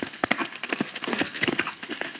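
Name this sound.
horse hooves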